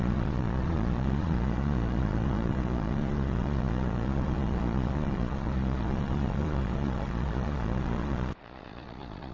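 An engine running steadily at a constant pitch. It cuts off suddenly about eight and a half seconds in.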